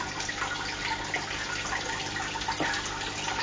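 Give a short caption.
Aquarium water circulating: steady trickling and bubbling with many small drips, over a steady low hum.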